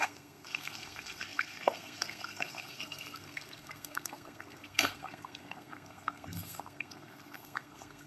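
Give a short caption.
Mutton curry sizzling in a frying pan.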